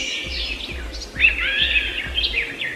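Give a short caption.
Wild birds chirping in short calls that slide up and down in pitch.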